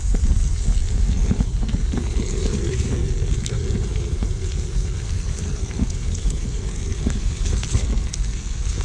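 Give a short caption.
Pieces of carp frying in hot oil in a pan over a campfire, sizzling steadily with many small crackles and pops.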